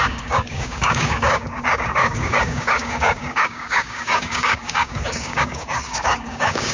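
A dog panting hard and fast, about three breaths a second, out of breath from exertion.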